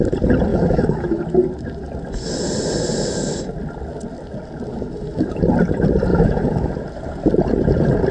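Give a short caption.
Scuba diver breathing through a regulator underwater: three inhalations, each a short hiss, with bursts of exhaled bubbles gurgling in between.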